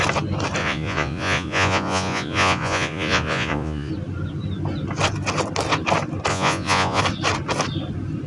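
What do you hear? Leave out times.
Silicone pastry brush dabbing and stroking ghee over a naan: quick soft brushing strokes in three runs with short pauses between, over a steady low hum.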